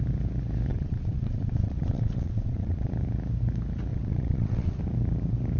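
Domestic cat purring steadily, a low continuous rumble with the camera close against its fur.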